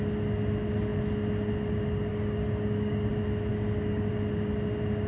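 Steady room tone: an even hiss under a constant hum held at two pitches, one about an octave above the other. A faint rustle about a second in.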